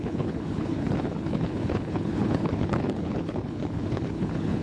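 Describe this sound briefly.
Zenith CH-701 single-engine light aircraft in cruise flight, heard from inside the cockpit: a steady engine and propeller drone with wind rushing over the microphone.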